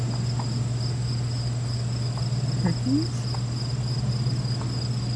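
Steady trilling of insects, over a constant low hum. A brief rising call sounds a little past halfway through.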